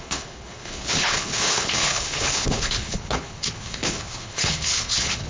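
Footsteps in slide sandals slapping on a concrete patio, one short knock about every half second to a second, over a steady low rumble.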